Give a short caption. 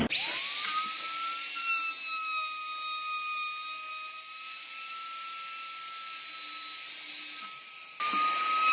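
Compact trim router spinning up and running at a steady high-pitched whine as its bit cuts grooves into a pine board, with a few louder stretches as it bites into the wood.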